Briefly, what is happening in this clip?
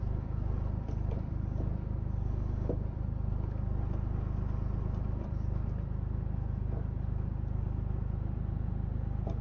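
Tractor engine running steadily, driving the hydraulics of an FTG Forest FB42 timber crane as it is worked.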